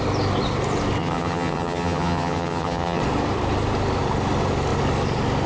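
Shallow riffle of a small trout brook rushing steadily over stones.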